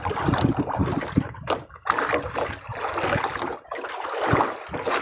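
Wind on the microphone and water splashing against the hull of a small open fishing boat, uneven in level, with brief lulls about one and a half seconds in and again around three and a half to four and a half seconds in.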